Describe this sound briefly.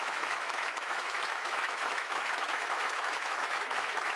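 A large audience clapping steadily in a sustained ovation, many hands at once blending into an even wash of applause.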